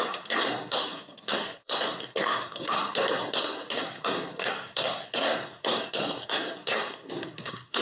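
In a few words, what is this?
spoon stirring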